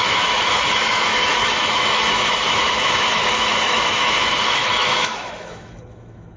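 A high-pitched whirring motor that cuts in abruptly and runs steadily, then winds down and fades about four seconds in.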